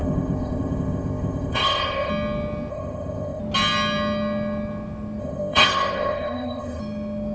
Olomouc, Czech Republic - Night at the Dome with cars and crickets
Near the Dome and the street traffic, trams and car on the cobblestones
September 2012